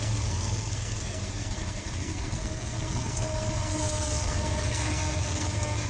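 Several diesel locomotives of a freight train passing close by, a heavy steady engine rumble with a faint steady whine above it.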